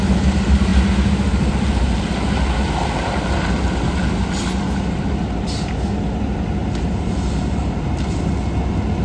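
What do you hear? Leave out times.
2012 Western Star 4900 SA rear-load garbage truck's diesel engine running as the truck drives slowly across the lot.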